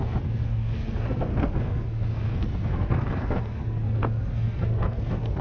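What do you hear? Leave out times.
Rigid inflatable boat running fast through choppy sea: strong wind buffeting the microphone over the steady drone of the boat's engine, with irregular hits of wind and spray.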